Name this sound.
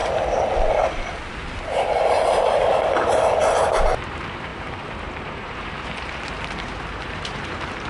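whisper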